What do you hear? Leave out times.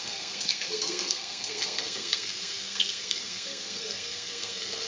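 Batter-coated cauliflower florets deep-frying in hot oil, a faint steady sizzle, with a few light clicks as tongs turn the pieces in the pan.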